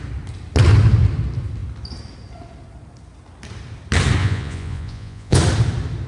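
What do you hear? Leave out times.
A volleyball being passed and set back and forth.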